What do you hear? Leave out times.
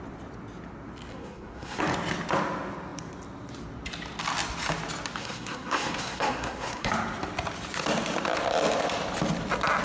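Cardboard toy-gun box being opened and its polystyrene foam tray handled: irregular rustling and scraping with crackles and sharp clicks and knocks throughout.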